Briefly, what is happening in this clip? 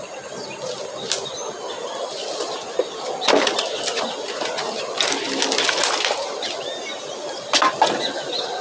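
Pieces of firewood knocking against one another as they are stacked into a charcoal kiln.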